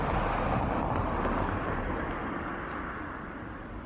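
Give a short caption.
A car passing along the street.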